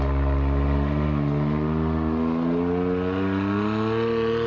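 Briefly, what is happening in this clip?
ATV engine running hard as it is ridden, its pitch rising and falling repeatedly with the throttle.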